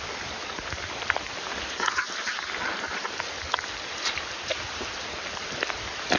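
Rain falling on wet pavement: a steady hiss with scattered sharp drip ticks.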